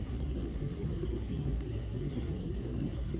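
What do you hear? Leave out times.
Steady low rumble of an Airbus A321neo's passenger cabin in flight on descent: engine and airflow noise heard through the cabin.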